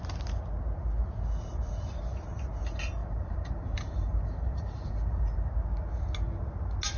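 Gear being handled by hand: faint rustles and light ticks over a low steady rumble, with one sharp click near the end.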